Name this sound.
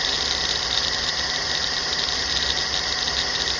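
dragster engine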